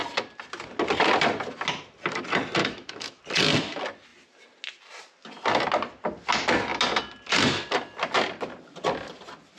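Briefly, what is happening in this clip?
Irregular clicks, knocks and scraping of hands and fasteners working on a UTV's plastic front fascia as it is secured to the frame.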